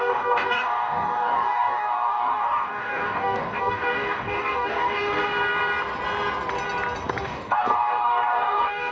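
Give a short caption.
Car horns honking almost without a break, several at once at different pitches, from a slow line of passing cars, with voices shouting over them.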